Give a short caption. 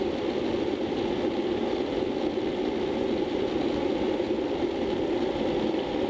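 Steady rushing roar of wind buffeting a helmet-mounted camera, mixed with the hum of urethane wheels rolling on asphalt, as a classic luge (buttboard) runs fast down a straight road.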